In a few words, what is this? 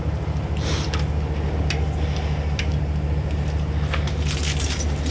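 keys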